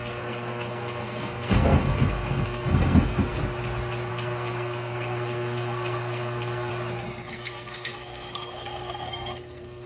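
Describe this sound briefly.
Sherline mill spindle motor running steadily while a 1/4-inch twist drill cuts through a cast metal shift-linkage part.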